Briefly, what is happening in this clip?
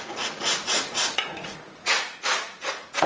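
Brush scrubbing the brake-dust-jammed bobbins of a Suzuki GSX1400's floating front brake disc, in irregular bursts of rubbing strokes. This is the cleaning that frees the bobbins so the outer rotor can float again and cure the lurching, uneven braking.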